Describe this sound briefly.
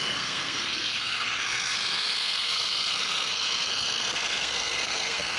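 OO gauge model diesel train with DCC sound running steadily past: diesel engine sound from the model's sound decoder, together with the running noise of a long rake of model hopper wagons on the track.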